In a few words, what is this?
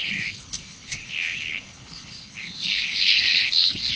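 frogs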